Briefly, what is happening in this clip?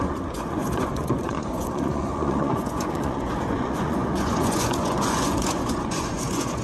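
Cambridge one-seat fishing kayak dragged over a shingle beach: continuous crunching and grinding of pebbles under the hull, full of small clicks and rattles.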